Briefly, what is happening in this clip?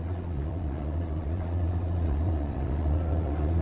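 AEG front-loading washing machine spinning up: a steady motor and drum hum that grows louder, with a faint rising whine. Late on, the low drum rumble steps up sharply as the spin speed climbs.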